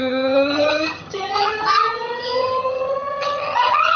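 A long, drawn-out wordless voice building anticipation in a tickle game: one held note, then a slow upward glide in pitch over about two and a half seconds. It breaks off near the end with a sudden loud burst as laughter starts.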